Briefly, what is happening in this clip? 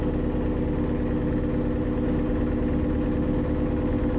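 Narrowboat's diesel engine running steadily under way, with a steady hum and a stack of even engine notes.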